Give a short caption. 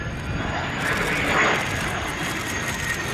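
Belgian F-16's Pratt & Whitney F100 turbofan on a landing approach.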